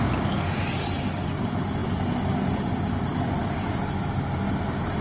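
Military 6x6 cargo truck's engine running steadily under load as the truck pushes through deep mud and water.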